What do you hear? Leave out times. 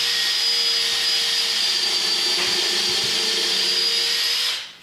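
An electric motor, such as a vacuum cleaner or power tool, runs steadily with a high whine over a hum.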